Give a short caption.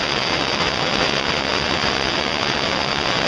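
Fast mountain river rushing steadily over rocks and small rapids.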